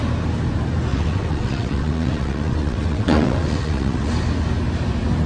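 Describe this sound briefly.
Street traffic and heavy vehicle engines running steadily beside a construction site.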